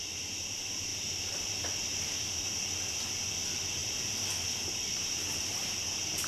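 A steady high-pitched drone over a low hum, slowly growing louder, with a few faint clicks.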